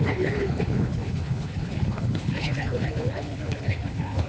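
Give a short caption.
Distant voices of several people talking and calling out across an open field, too far off for words, over a steady low rumble.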